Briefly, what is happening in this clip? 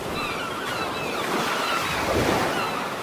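Ocean surf washing steadily.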